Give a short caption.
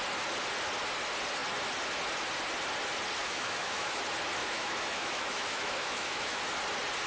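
Twin jet engines of an F/A-18 fighter running at full power with afterburner, held on a carrier catapult for launch: a loud, steady, even noise that does not change.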